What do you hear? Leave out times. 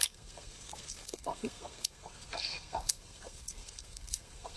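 Brittle shells of ripe tamarind pods cracking and crackling as they are peeled by hand, a scatter of irregular sharp clicks.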